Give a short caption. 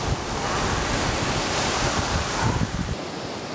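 Ocean surf washing on a sandy beach.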